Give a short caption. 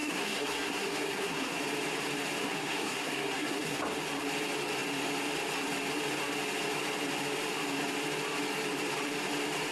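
Electric stand mixer motor running steadily at speed while mixing biscuit dough in its steel bowl, with a constant hum.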